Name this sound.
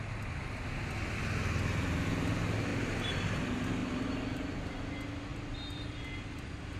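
road traffic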